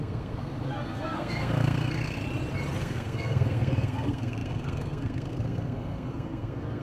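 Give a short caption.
Street traffic heard from a moving vehicle: engines running steadily, with motorcycles and auto-rickshaws going by.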